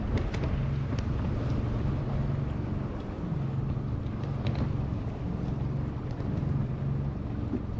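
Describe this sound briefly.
Boat's outboard motor running steadily a little above idle, a low even hum, with water rushing and splashing along the hull and wind on the microphone.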